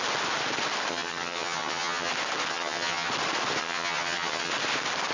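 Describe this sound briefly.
Many long strings of Chinese firecrackers going off together: a dense, unbroken crackle of rapid small bangs, steady in level.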